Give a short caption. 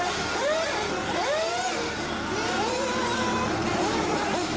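Several 1/8-scale nitro (glow-engine) RC buggy engines on track, overlapping, their high-pitched note rising and falling over and over as they rev and ease off.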